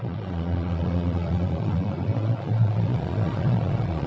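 Mahindra Bolero's diesel engine and road noise heard from inside the cabin while driving along a highway: a steady low drone.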